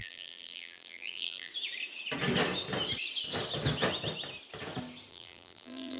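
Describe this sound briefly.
Small birds chirping and twittering in quick, high, repeated calls.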